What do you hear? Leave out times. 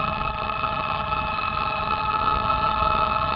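Hubsan Spy Hawk RC plane's electric motor and propeller, heard through its onboard camera.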